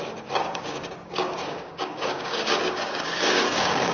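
Aluminium foil of an underfloor heating mat rustling and crinkling as it is pressed and pulled by hand, in a series of short bursts that become a continuous rustle near the end.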